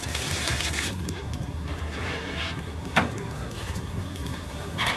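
Handling sounds as a brisket is lifted from a sheet pan and laid on a kamado grill's cooking grate: a few short knocks and clicks over a steady low hum.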